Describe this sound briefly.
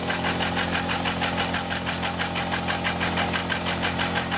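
The engine of a 5-inch gauge Metre Maid miniature locomotive running steadily on the stand with its wheels turning and driving the axle pump, giving a fast, even mechanical beat over a steady hum.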